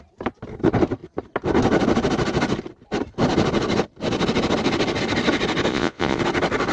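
Long rasping strokes of a carpenter's hand tool working wood: a few short scrapes, then four long strokes with short breaks between them.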